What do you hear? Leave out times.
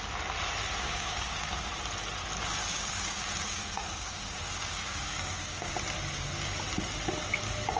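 Chopped onions sizzling in hot oil in a frying pan, a steady frying hiss as they are tipped in and stirred.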